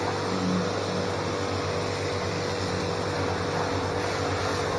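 Stihl pressure washer running steadily, its motor and pump humming under load with the even hiss of the water jet.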